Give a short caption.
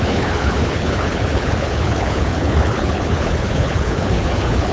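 Steady rushing of a waterfall's white-water cascade, an even, unbroken wash of falling water.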